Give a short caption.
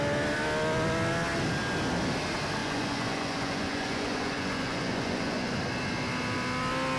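Kawasaki ZX-10R inline-four engine at racing speed, with wind rushing over the microphone.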